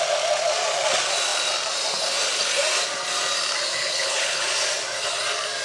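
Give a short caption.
Several motorised walking robot toys running at once: small geared motors whirring and their walking legs working on a wooden floor, a steady mechanical buzz.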